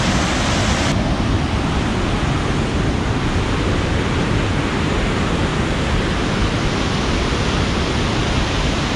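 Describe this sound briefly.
Popo Agie Falls running at high snowmelt flow: a loud, steady rush of falling water.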